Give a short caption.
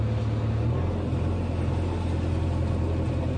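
Backhoe loader's diesel engine running under load as its front bucket pushes and spreads gravel, the engine note shifting a few times as the load changes.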